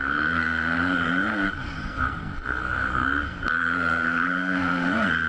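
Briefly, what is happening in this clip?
Yamaha YZ250F's 250 cc four-stroke single-cylinder engine, heard from a helmet-mounted camera, revving up and dropping back again and again as the rider accelerates, shifts and rolls off around a motocross track.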